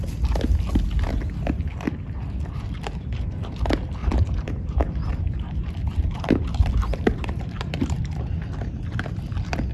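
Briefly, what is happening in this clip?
Dogs eating dry kibble: irregular sharp crunches and clicks of teeth on hard pellets, a few at a time, over a steady low background rumble.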